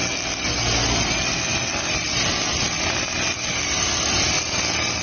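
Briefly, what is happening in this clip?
Backpack brush cutter's small four-stroke engine running steadily at high revs, its nylon trimmer line whipping through grass and dirt.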